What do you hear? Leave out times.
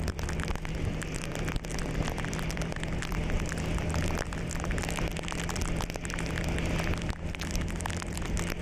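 Rain crackling steadily on the vehicle's windshield and roof, heard from inside the cab, over the steady low hum of the vehicle's engine and tyres on the wet road.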